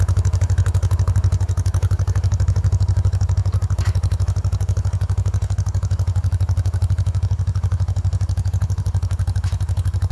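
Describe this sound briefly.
1954 John Deere 40's two-cylinder engine running steadily under load while pulling a 20-blade disc harrow, with a few faint clanks.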